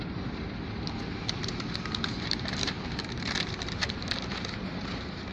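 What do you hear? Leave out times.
Steady engine and road noise heard from inside a moving vehicle.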